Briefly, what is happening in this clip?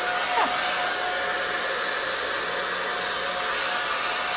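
Hot Shot handheld hair dryer with a nozzle attachment, running steadily on its medium setting with a faint whine over the rush of air, blowing out wet acrylic paint.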